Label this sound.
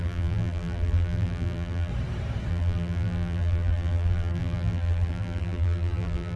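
rumble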